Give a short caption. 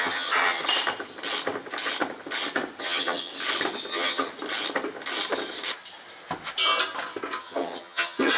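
Metal hand tools clicking and clanking against a car's underbody while parts are unbolted to drop the gearbox.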